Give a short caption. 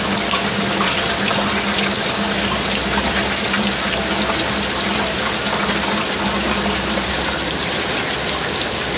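Heavy rain falling steadily: a dense, even hiss with scattered drips ticking.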